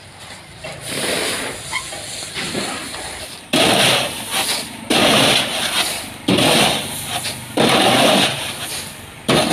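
Steamed parboiled paddy being pushed with a long-handled scraper in a steel vessel: five sudden, rushing, scraping strokes of grain over metal, about one every second and a half, starting about three and a half seconds in. Before that there is only quiet outdoor ambience.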